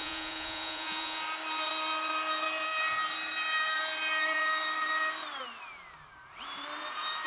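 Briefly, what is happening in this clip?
Bauker electric wood router starting up and running at full speed while cutting along a plywood edge.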